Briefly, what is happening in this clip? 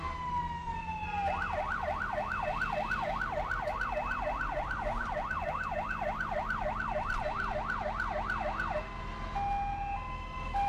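Emergency-vehicle siren cycling through its modes: an alternating hi-lo two-tone.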